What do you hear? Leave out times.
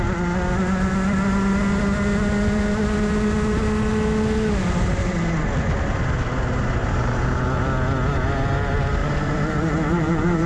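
Rotax Max Junior 125cc single-cylinder two-stroke kart engine running hard.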